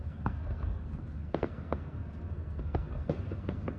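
Fireworks bursting: an irregular string of sharp pops and cracks, several close together about one and a half seconds in and again near the end, over a steady low rumble.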